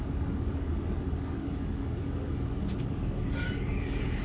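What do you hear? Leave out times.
Ride noise inside a moving train car on an elevated track.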